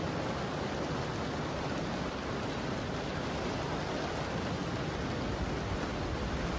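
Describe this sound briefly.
Heavy rain falling steadily on wet pavement and parked cars, an unbroken even hiss.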